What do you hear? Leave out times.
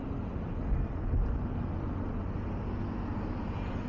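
Steady rush of wind and engine noise from a motorcycle running at highway speed, heard from the rider's seat.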